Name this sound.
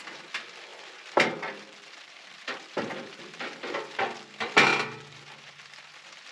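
cookware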